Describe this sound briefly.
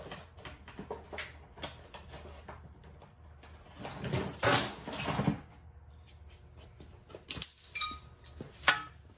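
Hand tools being handled while a socket and adapter are fetched: scattered metallic clinks and knocks over a low steady hum.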